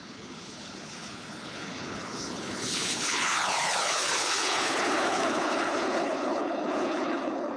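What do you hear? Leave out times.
A model jet's EvoJet 170 turbine running at takeoff power as the Tuono NRG rolls and lifts off.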